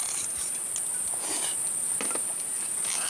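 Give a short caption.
Steady high-pitched chorus of night insects singing, with a few soft clicks and knocks of tableware.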